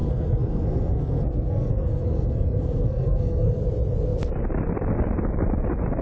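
Deep, steady rumble of a nuclear explosion, loud and continuous. About four seconds in there is a short click, after which the rumble sounds duller.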